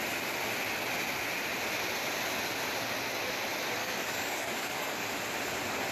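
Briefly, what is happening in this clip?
Heavy rain falling steadily: the dense, even hiss of a downpour on roofs, pavement and puddles, with water pouring off roof edges.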